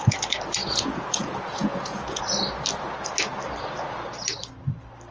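Metal band clamp around a pipe being tightened with a hand driver: irregular sharp clicks and ticks over a faint steady hiss, stopping about three-quarters of the way through.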